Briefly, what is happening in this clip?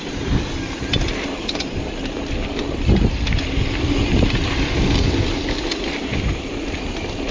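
Mountain bike descending a dirt singletrack: wind buffeting the camera microphone in uneven gusts, tyres rolling over the packed dirt, and short knocks and rattles from the bike over bumps.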